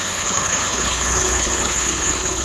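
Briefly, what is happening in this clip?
Ambulance engine idling with a steady low rumble, a thin steady high-pitched whine running above it.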